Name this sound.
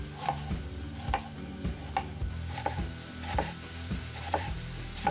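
chopping and frying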